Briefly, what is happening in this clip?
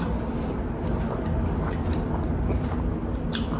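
Close-miked chewing and biting of sesame chicken wings, with sharp wet mouth clicks and smacks scattered irregularly through it.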